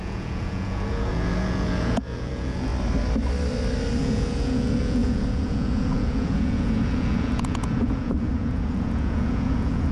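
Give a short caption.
Steady low rumble of wind and road noise on a bicycle-mounted camera's microphone while riding through city traffic, with cars around.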